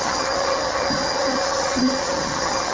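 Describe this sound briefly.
A steady high-pitched whine over a constant hiss, from some running machine, with a few faint knocks.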